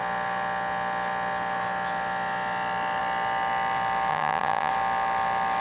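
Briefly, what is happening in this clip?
Steady electric hum of a small aquarium filter motor.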